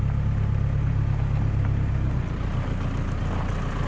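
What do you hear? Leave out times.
JCB telehandler's diesel engine running as it lifts and carries a truck engine and transmission.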